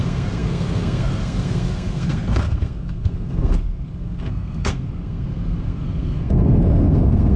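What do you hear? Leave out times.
Aircraft noise across several shots of an RAF Voyager tanker. First a steady hum with two held tones beside the parked aircraft.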